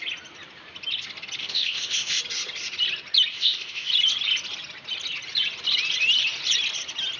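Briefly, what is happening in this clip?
Many budgerigars chattering and chirping together: a dense, continuous high-pitched twittering that swells and dips in loudness.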